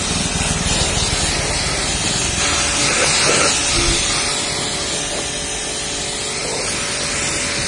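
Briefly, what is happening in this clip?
Pressure-washer jet spraying water onto a car's body and wheel, a steady loud hiss of spray against the panels.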